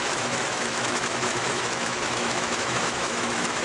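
Steady hiss of rain, with water running off the edge of a gutter in front of the downspout instead of into it.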